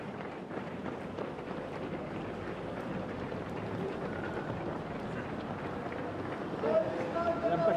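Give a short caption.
Footfalls of many runners on asphalt as a pack passes, over a murmur of spectators' voices.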